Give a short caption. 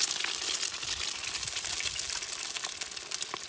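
Eggs frying in hot oil in a large black wok: a dense sizzling and crackling that starts suddenly as they hit the oil.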